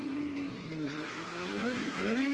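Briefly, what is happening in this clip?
Ski-Doo two-stroke snowmobile engine being blipped on and off the throttle, the pitch rising and falling several times.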